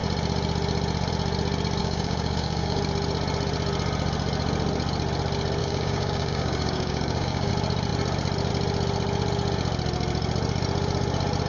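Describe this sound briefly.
Vermeer CTX50 mini skid steer's engine running at a steady speed, with an even low note and a faint steady whine above it.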